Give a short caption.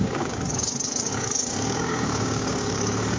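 Off-road competition 4x4's engine revving up and down as the vehicle crawls up a steep dirt slope, its pitch rising and falling. A high hiss comes and goes over it several times.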